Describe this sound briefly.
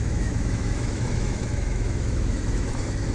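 Harley-Davidson Pan America's 1250 Revolution Max V-twin running steadily while riding a gravel road, its pitch rising and falling gently, with wind noise on the helmet-mounted microphone.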